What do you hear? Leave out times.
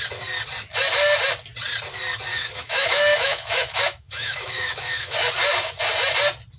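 Hobby servos (Airtronics 94102 and Tower Hobbies TS-53 standard servos in the fuselage tray.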